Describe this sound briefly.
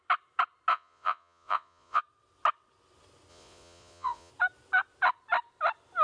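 Wild turkey yelping: runs of sharp, evenly spaced yelps, four series in all.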